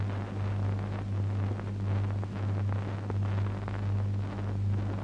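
Steady low hum with faint hiss, swelling and fading slowly, from the background noise of an old film soundtrack.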